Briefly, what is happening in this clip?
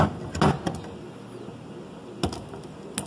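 Scattered small clicks and knocks of a 3D printer's hot-end carriage and its cables being handled, with a few louder sharp snaps.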